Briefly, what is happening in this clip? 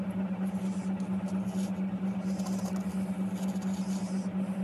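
A steady low hum, with the faint, irregular scratching of a graphite pencil drawing strokes on cardboard.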